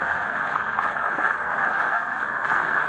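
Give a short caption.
Steady rushing noise of heavy rain and floodwater, heard through a police body camera's microphone.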